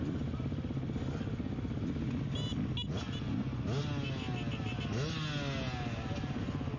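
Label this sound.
dirt bike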